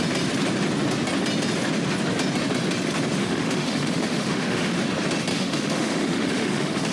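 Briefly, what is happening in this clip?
Train cars rolling past: a steady loud rumble of wheels on rail, with quick clicking of wheels over the rail joints throughout.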